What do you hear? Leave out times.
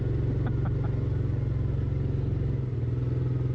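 ATV engine running steadily while the quad rides along the trail.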